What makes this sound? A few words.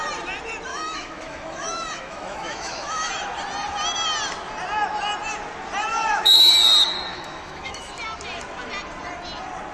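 whistle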